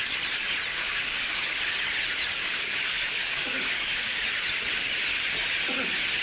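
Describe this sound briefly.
A dense, steady chorus of many chickens in a crowded poultry house, high-pitched cheeping massed together.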